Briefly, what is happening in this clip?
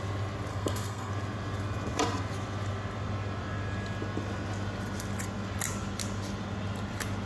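Filleting knife cutting a skinned monkfish tail on a plastic cutting board, with scattered clicks and knocks of the blade and hands on the board.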